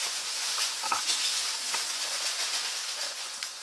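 A hand rummaging through raffle slips inside a fabric bag, making a steady papery rustle with a few small clicks.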